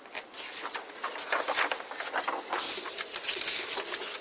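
Sheets of paper rustling and sliding as one sheet is laid over another, full of small crackles, with the loudest crackle about two seconds in.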